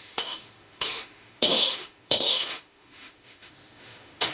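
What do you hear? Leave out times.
Perforated steel skimmer scraping dry-roasted vermicelli out of a metal kadhai onto a steel plate: an irregular run of scrapes, with metal clinks and knocks of the skimmer against the pan and plate.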